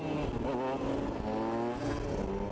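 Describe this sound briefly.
KTM 125 supermoto engine revving hard as it rides, its pitch climbing and dropping again and again as it runs up through the gears.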